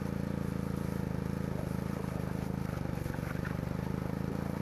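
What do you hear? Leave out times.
Pressure washer running at a steady pitch, its high-pressure spray hissing against a steel trailer frame to rinse off degreaser.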